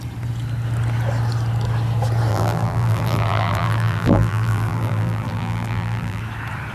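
A single sharp knock on the boat about four seconds in, the storage compartment lid shutting, over a steady low hum.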